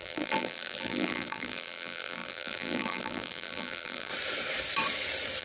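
Tomato and onion masala sizzling in oil in an aluminium pressure cooker as the tomatoes cook down, stirred with a spatula, with a few sharp clicks of the spatula on the pot.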